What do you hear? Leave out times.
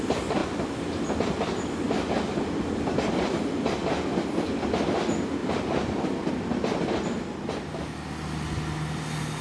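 Diesel multiple units moving past: underfloor diesel engines running.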